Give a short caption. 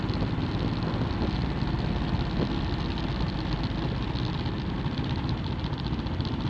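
Motorcycle engine running at a steady cruising speed under constant wind and road noise, heard from the rider's own bike.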